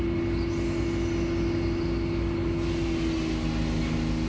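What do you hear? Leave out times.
Edmiston hydraulic circular sawmill running, its large circular blade cutting through a log on the carriage.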